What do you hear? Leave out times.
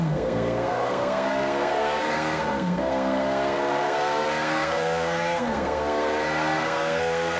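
Ducati Panigale V-twin superbike with a Zard exhaust running hard.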